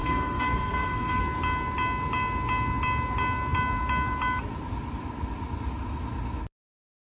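Railroad pedestrian crossing warning bells ringing about three strikes a second over the low rumble of a Metra commuter train. The bells stop about four and a half seconds in, and the sound cuts out abruptly near the end.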